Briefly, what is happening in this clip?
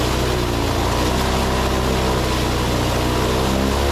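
Airboat engine and propeller running loud, the engine speed rising and falling again and again as the throttle is worked.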